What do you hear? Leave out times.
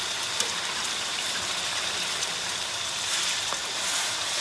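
Garlic cloves and ground spices frying in hot oil in a large aluminium pot, a steady sizzling hiss, with a few light knocks of a wooden spoon as the spices are stirred in.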